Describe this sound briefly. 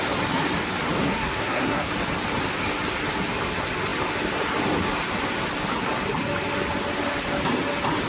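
CNC tube bending machine working through a bend.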